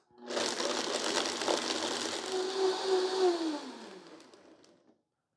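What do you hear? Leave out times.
Countertop blender blending roasted, brown-sugared diced apple. A click.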